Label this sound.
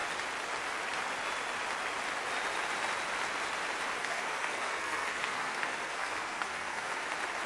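crowd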